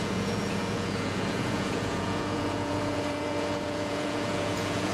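Diesel engine and hydraulic drive of the grab crane running steadily, heard from inside the operator's cab; a higher steady hum joins in a little over two seconds in.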